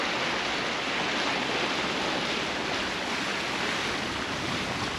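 Steady rush of choppy sea water and wind around a sailing yacht under way.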